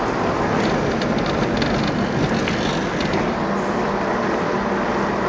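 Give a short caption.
Road and engine noise of a moving car heard from inside the car, steady throughout, with a few faint clicks and rattles.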